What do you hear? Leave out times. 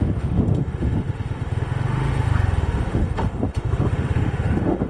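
Wind buffeting the microphone.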